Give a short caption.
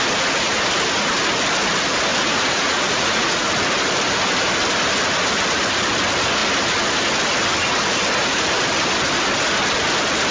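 Heavy hail and rain coming down hard in a dense, steady hiss of countless impacts.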